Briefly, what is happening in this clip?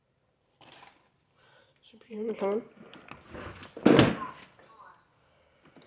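Sliding glass patio door being handled.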